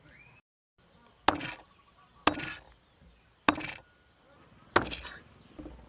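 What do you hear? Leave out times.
Meat cleaver chopping eels on a thick wooden chopping block.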